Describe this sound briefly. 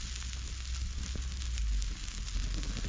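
Fire burning pressed sawdust blocks, with a steady hiss and many small, quick crackles and pops.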